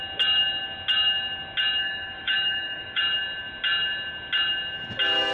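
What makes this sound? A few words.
train horn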